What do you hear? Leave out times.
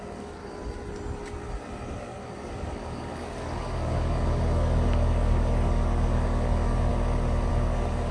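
Carrier central air conditioner's outdoor condenser unit running, a steady low hum with fan noise.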